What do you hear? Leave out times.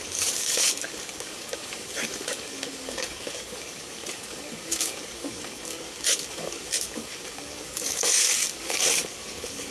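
Machete blade knocking and prying at a coconut husk: irregular sharp knocks and short scraping, tearing bursts as the fibres are ripped off, some in quick pairs.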